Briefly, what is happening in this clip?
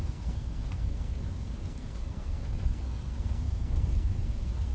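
Thunderstorm: a low rumble of thunder that swells and eases, over steady rain with scattered drop ticks.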